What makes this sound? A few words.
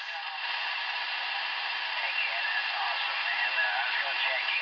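CB radio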